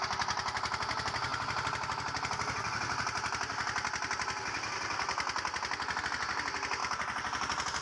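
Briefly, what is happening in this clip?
Power-tiller trolley's single-cylinder diesel engine running under way, a loud, rapid, even knocking beat.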